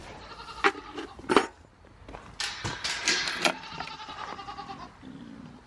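Goats bleating, including a long wavering bleat from about two and a half seconds in, with a few sharp clanks in between.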